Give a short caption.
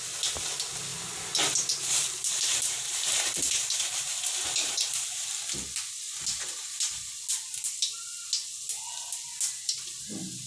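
Oil sizzling and crackling in a metal kadai on a gas stove, with many sharp pops. A few clicks come first.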